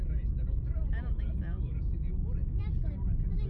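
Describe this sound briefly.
Steady low rumble of a car being driven, heard from inside the moving vehicle, with quieter conversation over it.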